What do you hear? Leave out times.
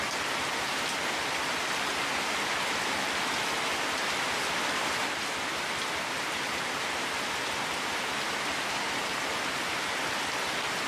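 Steady rain falling on leaves, an even hiss of rain with a few separate drop ticks now and then.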